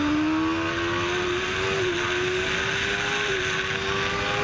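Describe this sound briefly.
Kawasaki ZX-10RR's inline-four engine running hard on a racetrack, heard from on the bike with wind rush.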